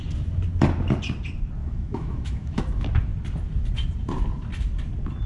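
Tennis ball bounces and racket strikes on an outdoor hard court, with players' footsteps: a string of irregular sharp knocks, the loudest just before the end, over a steady low rumble.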